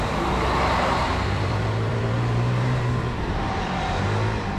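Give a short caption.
Motor scooter engine running under way, its pitch rising and falling again and again as the throttle is opened and eased off.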